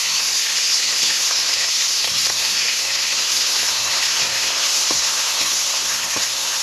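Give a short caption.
Small cubes of boneless chicken sizzling steadily in hot oil in a karahi.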